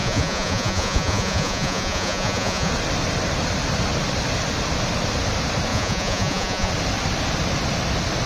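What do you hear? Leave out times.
Floodwater from a brim-full irrigation tank pouring over its surplus weir: a steady rush of falling water.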